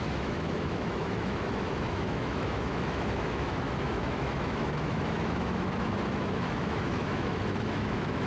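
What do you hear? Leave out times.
Tram running slowly away along its track amid steady city traffic noise.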